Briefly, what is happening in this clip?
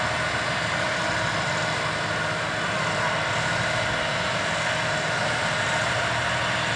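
New Holland T7.290 tractor, a six-cylinder diesel, running steadily under load while pulling a Horsch Serto 12 SC seed drill. The engine note is mixed with a steady hiss.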